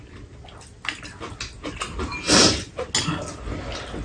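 Eating sounds: chewing and slurping stir-fried kimchi glass noodles, with light clicks of chopsticks and spoons against ceramic bowls. One louder slurp comes about two and a half seconds in.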